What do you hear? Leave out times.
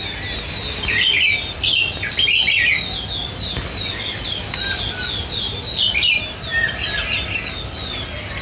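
Several birds chirping and calling in short, quick notes, some sweeping downward, coming in clusters throughout, over a steady low background rumble.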